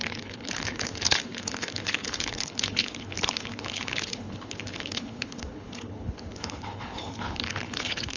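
Clear plastic wrapper crinkling and crackling as hands work it open, a dense run of crackles that thins out about halfway through.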